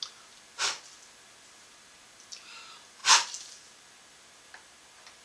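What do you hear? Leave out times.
Scattered clinks and knocks of small metal parts and tools being handled on a small bench-top hand shaper.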